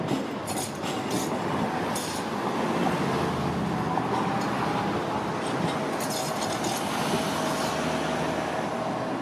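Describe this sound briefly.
Electric city trams passing on street track. The wheels click over rail joints and points.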